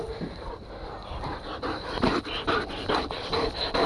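A dog panting hard, out of breath after a bikejoring race run.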